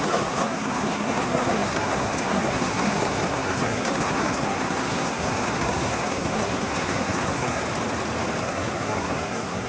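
Forklift engine running as it pushes a long line of wheeled plastic bulk bins, the bins rattling as they roll over the pavement, steady throughout.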